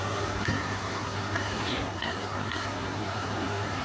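A serving spoon scraping and clinking against a pan as stir-fried noodles are scooped out onto a plate. There are several short, sharp clinks at uneven intervals over a steady low hum.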